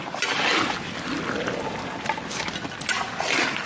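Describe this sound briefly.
Sugar poured in a stream into a large pot of liquid.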